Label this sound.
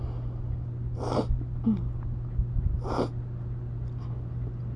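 dog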